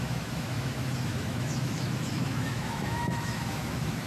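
Steady low background hum with a few faint high chirps, and one sharp tap a little past three seconds in as the cream carton is set down on the table.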